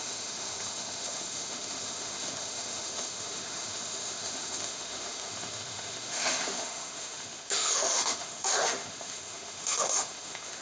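Potato masala cooking in a kadai with a faint, steady sizzle, then a spoon stirring and scraping against the pan in several short strokes over the second half, mixing in freshly added coriander leaves.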